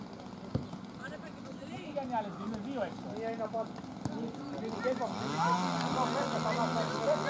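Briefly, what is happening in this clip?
Outdoor voices and shouts of players and spectators at a youth football match.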